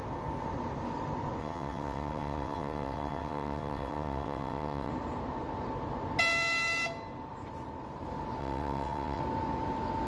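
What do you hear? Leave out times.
Electric passenger train moving along the platform, with running noise and a steady high tone.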